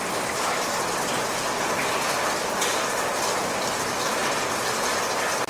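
Streams of pumped water drumming steadily on corrugated metal roofing sheets, an artificial rain sound. The sound cuts out for an instant near the end.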